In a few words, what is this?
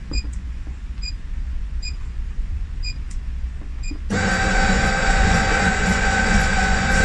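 blind motor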